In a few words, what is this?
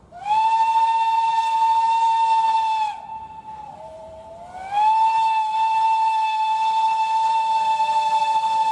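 steam whistle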